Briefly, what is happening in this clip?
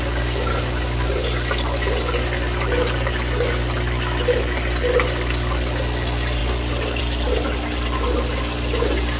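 Aquarium water running steadily, a continuous bubbling trickle over a low hum.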